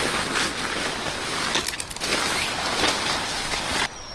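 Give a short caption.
Nylon tent fabric rustling and crinkling as a packed tent is pulled out of its stuff sack by hand, with three sharp clicks or knocks from the gear being handled.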